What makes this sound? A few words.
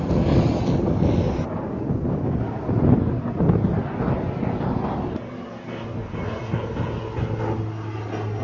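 aircraft engine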